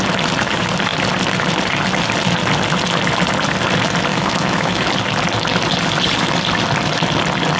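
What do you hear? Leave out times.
Mackerel and radish braising in red chili sauce, bubbling and sizzling steadily in a frying pan.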